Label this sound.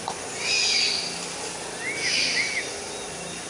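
birds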